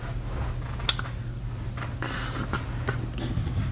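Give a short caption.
Comic books being handled and moved about on a wooden desk: a few soft knocks and clicks.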